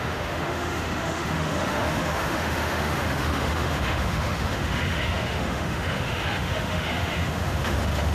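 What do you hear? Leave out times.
A slow convoy of old military jeeps and a Land Rover driving past at low speed, their engine noise swelling and fading as each vehicle goes by. Voices of onlookers along the road are heard under it.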